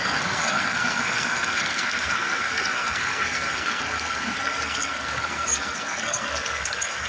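Model trains running on a layout: a steady electric-motor whine with the low rumble of wheels rolling on the track.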